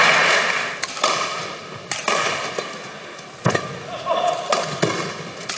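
Badminton rally: a racket striking the shuttlecock back and forth, heard as sharp cracks about once a second, several of them in quick pairs, over a quiet hall murmur.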